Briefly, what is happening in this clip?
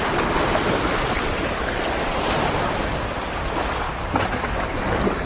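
Small waves washing and breaking against granite jetty rocks, a steady rush of surf.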